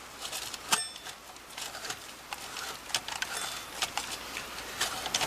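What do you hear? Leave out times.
Stainless steel stovetop coffee brewer's upper chamber being screwed onto its base by hand: metal threads scraping, with irregular small metallic clicks.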